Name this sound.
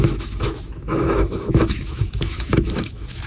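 origami paper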